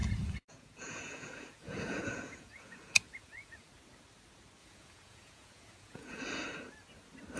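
Soft breathing close to the microphone, a few slow breaths, while aiming an air rifle through a scope. A faint single click about two and a half seconds in. A low rumble cuts off suddenly just after the start.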